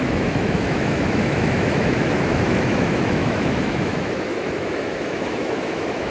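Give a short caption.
Sea surf breaking and washing up a sand beach in a steady hiss, with two louder stretches of deeper rumble.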